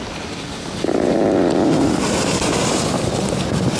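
Ski edges scraping and hissing over hard-packed snow as a skier carves turns close by. The noise grows louder about a second in, and a brighter hiss follows near the middle.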